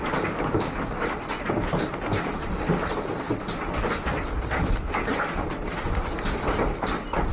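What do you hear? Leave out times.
Hailstorm.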